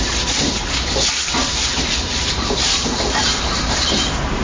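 Bamboo wok brush scrubbing a hot, wet wok: a steady hiss of steam under repeated scraping strokes.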